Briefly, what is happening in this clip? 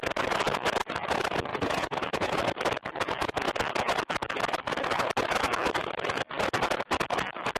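Motorcycle riding at road speed: loud, distorted wind rush over the camera microphone mixed with engine noise.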